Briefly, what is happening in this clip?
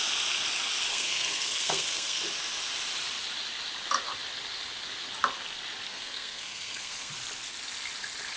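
Salmon fillets shallow-frying in olive oil in a pan.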